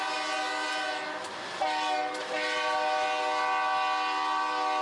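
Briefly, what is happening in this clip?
BNSF freight train passing close by, its lead GE ES44AC locomotive (running long hood forward) sounding a multi-tone air horn chord.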